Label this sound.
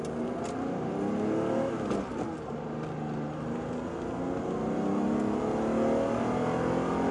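car engine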